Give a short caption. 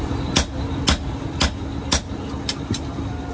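Hand hammer striking an iron piece held in tongs on a steel anvil block: one blow, a pause.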